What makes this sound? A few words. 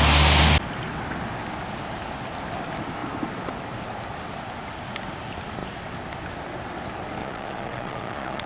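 rain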